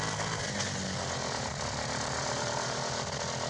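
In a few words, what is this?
bus engine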